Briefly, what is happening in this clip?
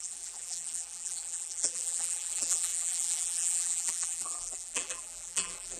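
Sliced onions frying in hot oil in a metal kadai.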